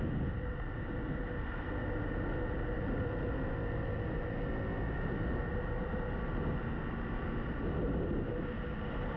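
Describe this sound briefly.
A Ducati Hypermotard 698 Mono's single-cylinder engine runs at a steady cruise under wind and road noise.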